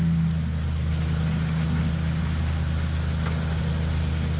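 Motorboat engine running steadily at an even speed, a constant low hum.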